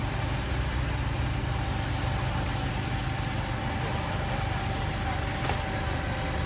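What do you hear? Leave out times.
A motor-vehicle engine idling steadily with a low, even drone.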